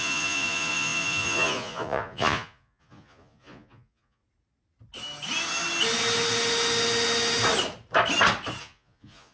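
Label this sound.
drill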